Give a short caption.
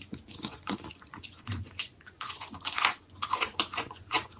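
Chewing and crunching while eating Korean Chinese food, with irregular short clicks and crackles and occasional scrapes of a metal spoon against the bowl.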